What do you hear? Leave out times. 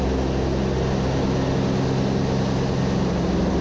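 Twin Pratt & Whitney R-1830 radial engines of a C-47 Skytrain droning in flight, heard from inside the bare metal cabin. The drone is loud and steady, with low tones that slowly swell and fade.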